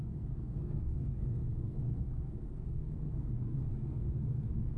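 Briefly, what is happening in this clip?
Steady low rumble of a car driving on a highway: engine and tyre noise heard from the moving car.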